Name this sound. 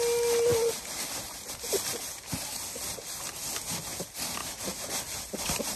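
animal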